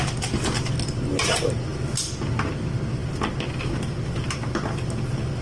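Scattered light clicks and rattles of test leads and connectors being handled and plugged into an electrosurgical unit, over a steady low hum.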